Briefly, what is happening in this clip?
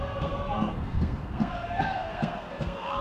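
Live pitchside sound of a football match: players' and spectators' shouts and voices throughout.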